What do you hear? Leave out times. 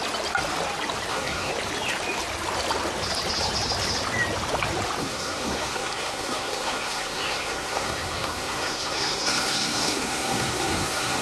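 Steady trickling of water.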